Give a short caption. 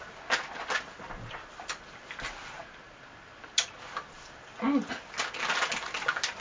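Crinkling and crackling of a small plastic Warheads candy wrapper being handled and opened.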